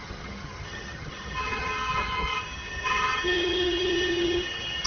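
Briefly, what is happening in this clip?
Vehicle horns honking in road traffic.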